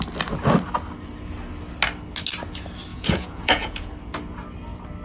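Set, brittle sohan halwa being broken up and dished out: an irregular scattering of sharp cracks and clicks, pieces snapping and landing on a dish.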